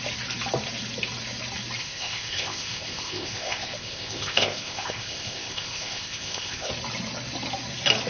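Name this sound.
water tap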